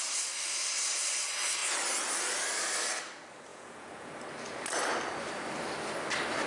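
Propane torch burning with a steady hiss as it heats a rusted brake drum retainer screw red hot to free it. The hiss cuts off suddenly about three seconds in, then there is a sharp metallic knock a second and a half later and a lighter click near the end.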